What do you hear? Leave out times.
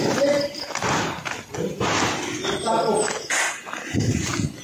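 A dog barking and whining in short bouts, with faint voices in the background.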